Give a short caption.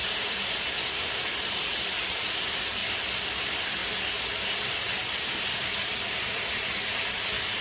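Thinly sliced pork frying in hot oil in a stainless-steel pan.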